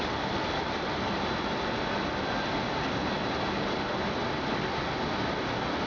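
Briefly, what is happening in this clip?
Industrial exhaust blower pushing oil smoke through the electrostatic precipitator's duct: a steady rushing of air with a steady whine over it.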